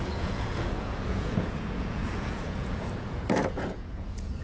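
Steady wind and surf noise, with a small click about one and a half seconds in and a loud, short knock about three and a half seconds in.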